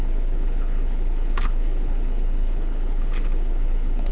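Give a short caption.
Steady low hum with a few faint, widely spaced computer mouse clicks.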